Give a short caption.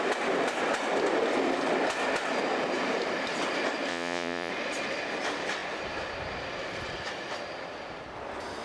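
Locomotive-hauled passenger coaches rolling past, their wheels clicking over the rail joints.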